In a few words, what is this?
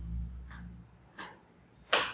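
footsteps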